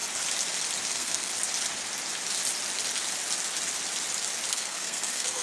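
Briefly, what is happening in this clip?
Heavy rain pouring down steadily onto a waterlogged yard, with water streaming off the roof edges and splashing onto the wet ground.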